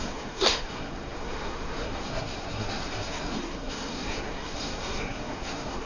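Pencil scratching on paper in quick back-and-forth shading strokes, in a fast even run of about ten strokes a second near the middle, with looser strokes after it and a short tick about a second in.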